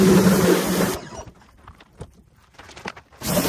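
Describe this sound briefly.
Pressure washer spraying: a steady hiss of water over a low pump hum.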